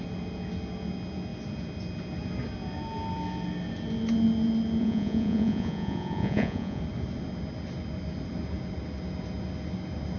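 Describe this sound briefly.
Kawasaki C151 metro train running along an elevated track, heard from inside the carriage: a steady rumble of wheels on rail with a constant high-pitched whine.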